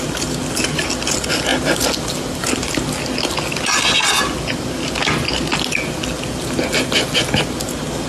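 Cat biting and chewing food taken off a fork, heard as many small sharp clicks and crunches, with a louder crunching burst about three and a half seconds in and another near the end.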